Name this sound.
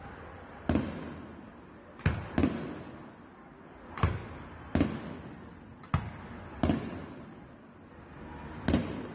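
fireworks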